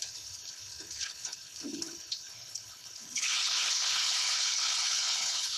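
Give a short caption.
Battered pointed gourd slices frying in hot oil.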